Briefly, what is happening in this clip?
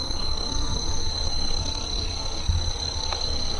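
Dawn wetland ambience: a steady high-pitched chorus of calling animals runs throughout.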